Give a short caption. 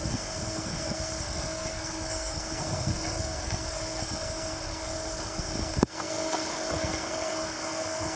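Electric paddlewheel aerator running in a shrimp pond: a steady motor hum over churning, splashing water. The sound changes abruptly a few times.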